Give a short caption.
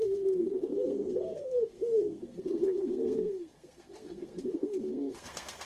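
Pigeons cooing, a string of low, bending coos one after another.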